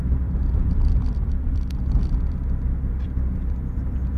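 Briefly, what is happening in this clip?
Renault Clio RS172's 2.0-litre four-cylinder engine and road noise heard inside the cabin while cruising, with scattered short knocks.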